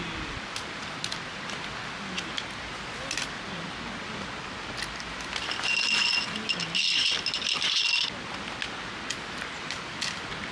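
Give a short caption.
Metal parts of a folding camp chair's leg frame clicking and clinking as they are fitted together, with scattered sharp knocks.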